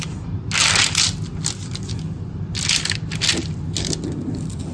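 Kitchen knife sawing down through a thick toasted-bread sandwich, giving several short crunches of the crust, the loudest about a second in and about three seconds in.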